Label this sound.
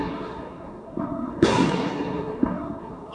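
tennis ball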